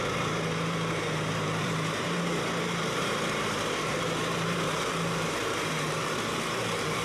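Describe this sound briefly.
A classic pulling tractor's engine runs hard under load through a pull, its note shifting and wavering as it goes.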